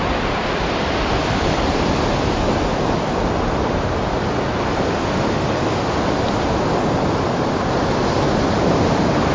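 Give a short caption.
Ocean surf breaking and washing up onto a sandy beach.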